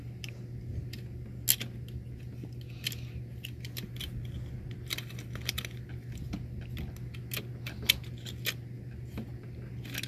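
Plastic parts of a Studio Series Blackout Transformers figure clicking and rattling as fingers work the small Scorponok figure into its slot, in irregular clicks with two sharper ones about one and a half and eight seconds in. A steady low hum runs underneath.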